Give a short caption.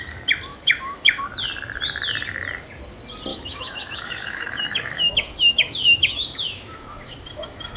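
Nightingale singing a continuous run of varied phrases.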